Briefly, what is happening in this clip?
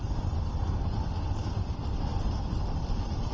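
Steady road and engine noise inside a car's cabin while driving on a highway.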